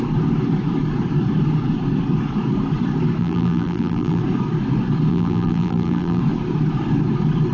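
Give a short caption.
Refrigerator-freezer running, its fan and compressor making a steady hum heard from inside the freezer compartment.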